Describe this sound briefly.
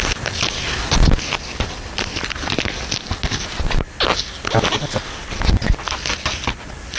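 Masking tape being peeled off a spray-painted pane, crackling and tearing with many small clicks.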